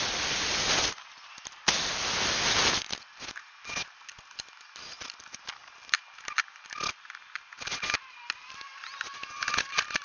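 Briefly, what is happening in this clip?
Wooden boards and hardware being handled: scrapes, knocks and rattles of wood on plywood.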